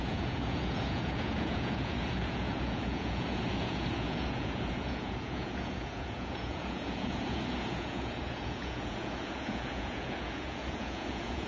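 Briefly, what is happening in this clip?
Wind and choppy sea: a steady, even rush of wind and waves, with wind rumbling on the microphone.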